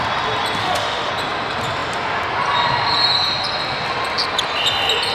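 Basketball game sounds in a large, echoing hall: a ball dribbled on a hardwood court amid steady players' and spectators' noise.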